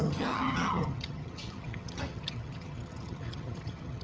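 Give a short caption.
Mother cat licking and chewing at her newborn kitten to clean it just after birth: soft, scattered wet licking and chewing clicks.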